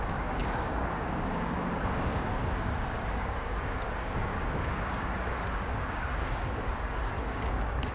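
Steady rush of wind and road noise on a bicycle-mounted GoPro Hero8 riding a Brompton through city traffic, heaviest in the low end. Scattered light clicks and ticks run through it, several close together near the end.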